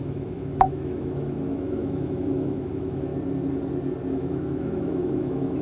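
Steady low mechanical hum, engine-like, made of several fixed tones, with one sharp click about half a second in.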